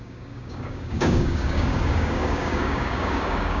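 Automatic sliding car doors of a Kone-modernized hydraulic Hopmann elevator opening: a sudden clunk about a second in, a steady sliding noise, then a sharp knock near the end as they reach the open position.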